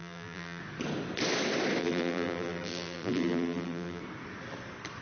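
A cricket bat strikes a ball with a sharp crack about a second in, and the crack rings on in an echo. A softer knock comes just before it, and a second loud knock follows about two seconds later.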